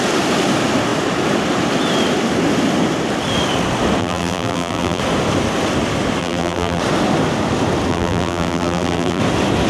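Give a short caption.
Caspian Sea waves washing ashore, a steady rush of surf with wind.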